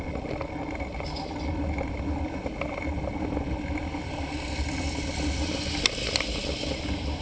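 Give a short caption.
Wind buffeting the microphone of a camera mounted on a moving mountain bike, over a steady low rumble of riding on a paved road, with scattered clicks.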